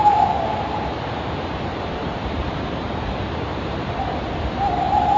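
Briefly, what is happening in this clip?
Tawny owl hooting.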